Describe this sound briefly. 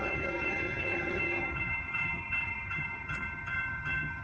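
Wind and passing road traffic.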